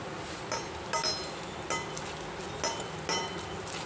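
Light clinks against a stainless steel bowl as a hand starts mixing wheat flour and water into dough in it: about six separate clinks, each with a short metallic ring.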